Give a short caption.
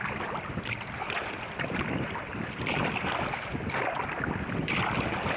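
Water splashing and lapping against a moving kayak's hull in choppy water in irregular bursts, with wind buffeting the microphone.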